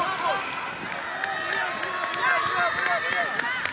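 Several spectators' voices shouting and calling out over one another in short, rising-and-falling cries, as at a children's roller-skating race.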